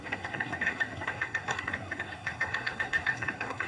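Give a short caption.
Home-made pop-pop boat, an aluminium mackerel tin with a coiled aluminium tube boiler heated by a tea light, running with a faint, rapid ticking as the steam pulses water in and out of the tube. The ticking swells and fades in stretches.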